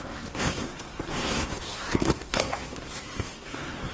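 Rustling and light clicks of hands pulling and sorting wet fishing line by an ice hole: scattered short handling noises, a few sharper ticks between about two and three seconds in.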